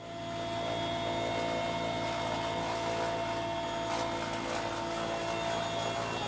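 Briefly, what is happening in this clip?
Mi-8 helicopter's twin turboshaft engines and main rotor heard from inside the cabin with the side door open.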